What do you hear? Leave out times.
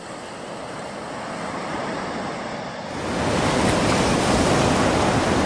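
Sea surf washing onto a beach.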